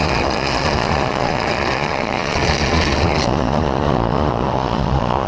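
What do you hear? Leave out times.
Longboard rolling fast downhill on asphalt: wheels rumbling, with wind rushing over the camera microphone.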